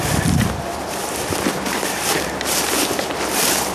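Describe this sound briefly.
Footsteps through heather and long grass.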